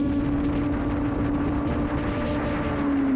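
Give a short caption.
Sportbike engine running hard at high revs, heard onboard at speed with wind rush over it. The engine note holds fairly steady, wavers.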